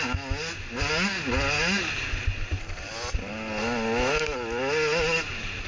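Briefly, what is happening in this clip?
A 2009 KTM EXC 125 enduro motorcycle's two-stroke engine being ridden hard. The revs climb and fall again and again as the throttle is worked over the rough track.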